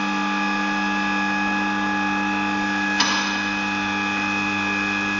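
A steady machine hum at an even pitch, with one short click about two and a half seconds in.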